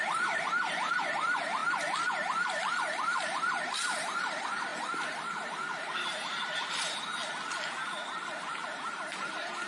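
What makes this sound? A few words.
siren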